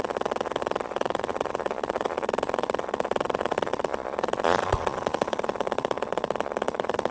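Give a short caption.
Vintage Homelite XL-76 two-stroke chainsaw running on half choke just after a cold start, the saw having sat unused for a couple of months. Its engine speed falls away and picks back up several times.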